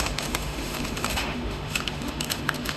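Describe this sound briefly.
Sticky tape being pressed and smoothed down over the backs of keycaps in a plastic keyboard frame: faint crinkling with scattered light clicks.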